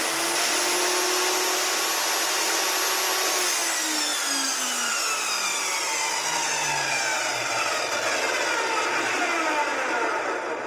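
Bosch GTS1031 10-inch jobsite table saw motor and blade running at full speed with a steady whine. About four seconds in it is switched off and winds down, the whine falling steadily in pitch for some seven seconds until it fades out near the end.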